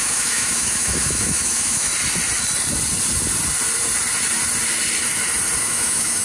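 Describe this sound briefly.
3 kW fiber laser cutter cutting thin carbon-steel sheet: a steady hiss from the cutting head as it traces the pattern.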